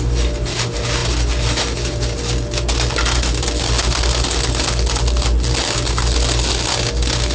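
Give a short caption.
Crisp fried samosa-sheet chips being crumbled by hand over a dish of chana chaat: dense crackling crunches in two long spells, over a steady low hum.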